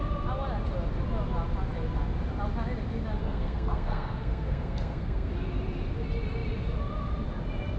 Linjiang Park, Da'an Dist. - Park at night
Park at night, Traffic noise
Da’an District, Taipei City, Taiwan, 22 June 2015